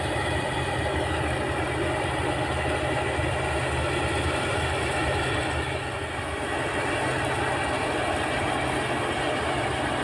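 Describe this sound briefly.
New Holland 8060 combine harvester running at work while harvesting rice.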